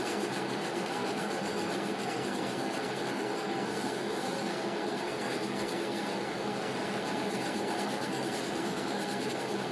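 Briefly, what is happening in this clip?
Colored pencil scratching steadily on paper as a drawing is shaded in.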